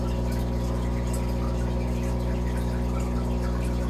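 Steady aquarium running sound: a constant low hum from the tank equipment with faint, even water bubbling.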